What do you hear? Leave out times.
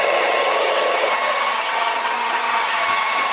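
Motorized 1:4 scale plastic Haynes flat-six boxer engine model running.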